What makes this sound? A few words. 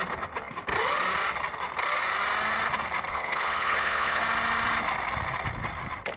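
RC car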